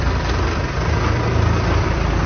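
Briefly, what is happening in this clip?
Diesel tractor engine running steadily.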